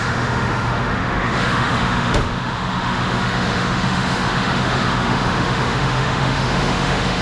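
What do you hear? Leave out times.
Tow truck engine idling steadily with a low hum, over road noise.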